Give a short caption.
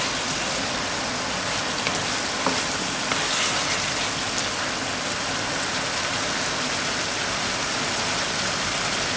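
Pork and eggplant stir-frying in a frying pan: a steady sizzle, with a few sharp taps and scrapes of the spatula as it is stirred.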